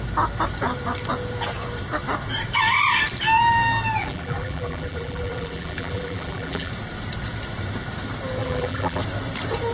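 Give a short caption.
Backyard roosters crowing among clucking hens.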